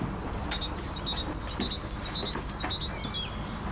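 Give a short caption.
Small birds chirping in short high notes, in two spells, over a steady low background rumble.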